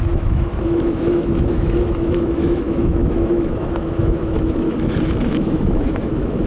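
Wind buffeting the microphone of a handlebar-mounted camera on a moving mountain bike, over a low rumble of tyres rolling on a tarmac path. A steady hum comes in about a second in and fades out around the five-second mark.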